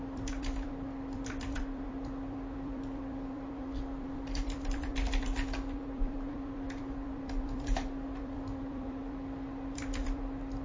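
Typing on a computer keyboard in several short bursts of key clicks, the longest run about four to five seconds in, over a steady low hum.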